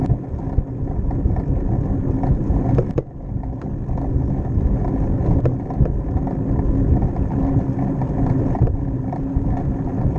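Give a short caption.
Steady rumble and hum of a bicycle rolling along a concrete path.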